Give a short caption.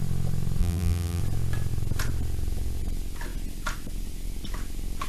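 Sharp clicks: a few scattered ones.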